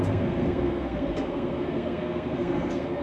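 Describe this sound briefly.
Interior sound of a Mercedes-Benz Conecto NGT city bus under way.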